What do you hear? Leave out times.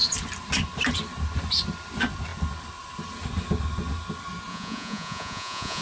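Hot water splashing and sloshing inside a polyethylene kayak hull as a hand pushes and rubs outward against the dent from within.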